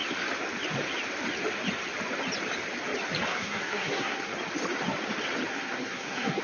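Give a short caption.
Shallow floodwater sloshing and splashing steadily, with many small splashes from people wading through it.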